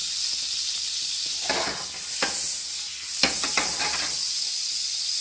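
Butter melting and sizzling in a hot pan, a steady high hiss, with a few short knocks and clatters between about one and a half and three and a half seconds in.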